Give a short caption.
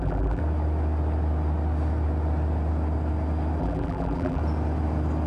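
Weichai marine diesel engine of a large passenger river launch running with a steady deep drone.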